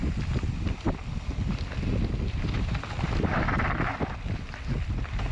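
Wind buffeting the microphone of a mountain bike riding singletrack, with the steady knocks and rattles of the bike over rough ground. A brief hiss about three and a half seconds in.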